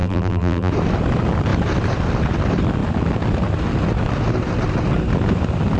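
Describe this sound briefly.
Wind rushing over the microphone and the air-cooled V-twin engine of a 2012 Harley-Davidson Sportster 883 Iron, running at highway speed.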